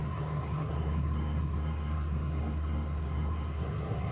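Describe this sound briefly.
Fire engine running steadily, with its pump engaged to feed the hose lines: a constant low drone with a steady high whine on top. Faint voices sit behind it.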